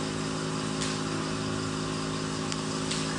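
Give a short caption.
Steady mechanical hum of an aquarium air pump running, with the fizz of its bubble stream and scattered faint clicks.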